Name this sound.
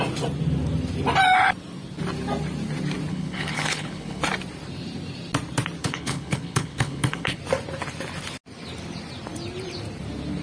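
chicken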